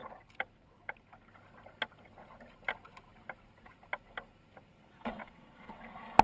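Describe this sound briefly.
Light knocks and clicks against a canoe's hull at the water's edge.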